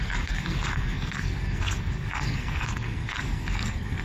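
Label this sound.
footsteps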